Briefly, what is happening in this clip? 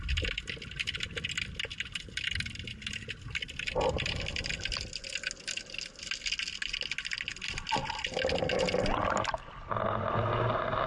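Underwater sound picked up by a submerged GoPro: a dense, irregular crackle of sharp clicks over a low water rumble.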